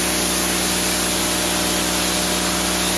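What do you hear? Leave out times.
Pressure washer jet spraying onto a soaked rug: a steady hiss of water spray over an even hum from the machine, unchanging throughout.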